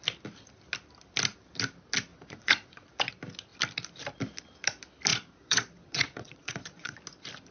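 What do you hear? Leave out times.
Chunky 'popcorn' crunchy slime squeezed and kneaded by hand: a dense run of crackling and crunching.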